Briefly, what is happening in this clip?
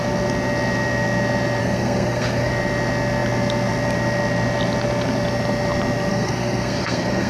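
Steady faint electrical hum of a quiet room.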